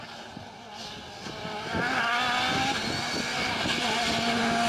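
Rally car engine under hard acceleration as it approaches: fairly quiet with some crackling at first, then from about two seconds in much louder, its note rising through the revs before settling into a high steady pitch.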